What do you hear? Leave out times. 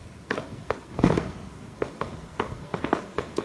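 Aerial fireworks shells bursting: a rapid, irregular run of bangs and crackles, with four louder booms standing out.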